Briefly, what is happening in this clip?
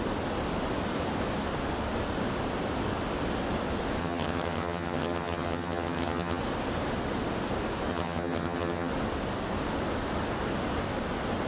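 Large tiered waterfall heard close up from the base of one tier: a loud, steady rush of falling water crashing onto rock.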